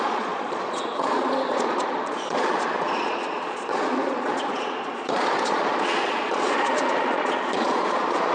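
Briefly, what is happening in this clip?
Tennis balls struck by rackets and bouncing on an indoor court during a rally.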